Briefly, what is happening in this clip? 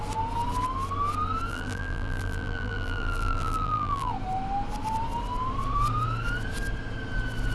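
Ambulance siren.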